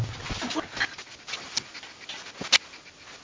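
Dresses on hangers being handled and shifted on a bed: fabric rustling in short bursts, with a sharp hanger click a little past two and a half seconds in.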